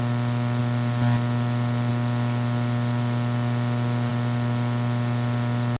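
Steady electrical mains hum with a buzzy ladder of overtones, unchanging until it cuts off suddenly near the end.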